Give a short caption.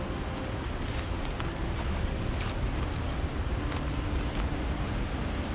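Steady rush of river water pouring over the rocky, stair-stepped Norden Chute, an even noise with no pauses.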